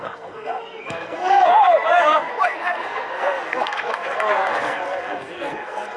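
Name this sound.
shouting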